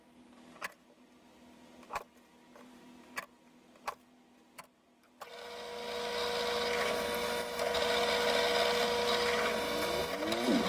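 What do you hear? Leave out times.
Several sharp clicks of a center punch marking screw holes in a metal frame.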